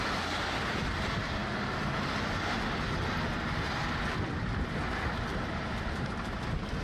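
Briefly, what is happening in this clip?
Open-top bus running along the road, its engine a steady low rumble heard from the open top deck, with wind buffeting the microphone.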